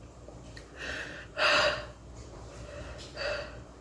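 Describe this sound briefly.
A woman breathing hard and catching her breath after a fit of laughing, with a handful of short gasping breaths.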